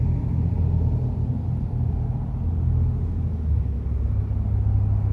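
Car engine running, heard from inside the cabin as a steady low rumble.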